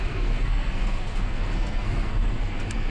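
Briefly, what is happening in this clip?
A John Deere loader tractor's engine running, heard from inside the cab as a steady low rumble with scattered knocks.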